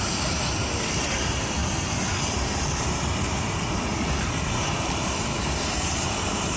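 Steady loud running of a hot-air balloon's engine-driven inflator fan, blowing air into the envelope as it is inflated on the ground.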